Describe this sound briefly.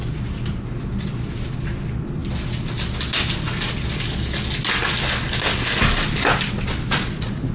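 Plastic crinkling and clicking as trading cards are handled and put into protective cases.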